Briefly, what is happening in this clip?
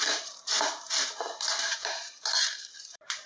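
Puffed rice and peanuts being tossed with a silicone spatula in a glass bowl.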